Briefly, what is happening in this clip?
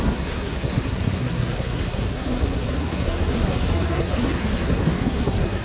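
Wind buffeting the microphone of a moving motorbike, over a steady low rumble of the engine and road.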